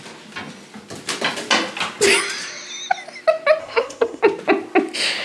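Light tapping and a sharp click a little over two seconds in, then a quick run of about eight laugh-like 'ha-ha' notes, ending in a short breathy hiss.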